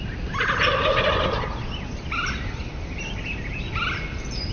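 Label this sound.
turkey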